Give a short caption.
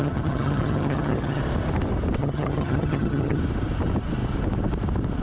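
Vehicle driving along a road: steady engine and road rumble.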